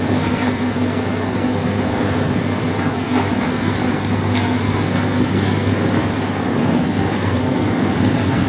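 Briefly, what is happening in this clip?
Steady, loud rumble and hum of sugar-mill cane-unloading machinery running, with a few faint clicks.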